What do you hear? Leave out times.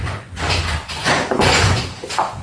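Hands knocking and pressing on an upside-down aluminium cake tin to release the cake: a few sharp knocks.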